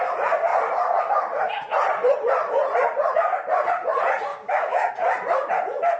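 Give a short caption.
Many dogs barking and yipping at once, loud and without a break.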